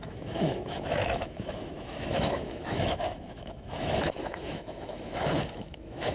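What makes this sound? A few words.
wind noise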